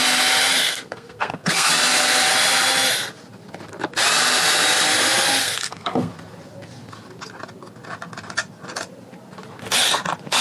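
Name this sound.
electric screwdriver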